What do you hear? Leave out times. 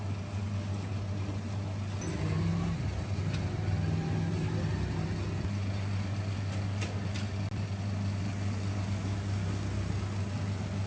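Industrial dough mixer's electric motor running steadily with a deep, even hum as its hook kneads a bowl of dough.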